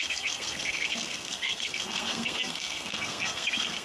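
A flock of young white chickens peeping while they feed: many short, high chirps overlapping one another without a break.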